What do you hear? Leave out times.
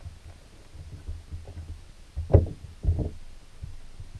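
Muffled underwater sound of a camera submerged in a creek: a low rumble of the current with irregular knocks and clicks.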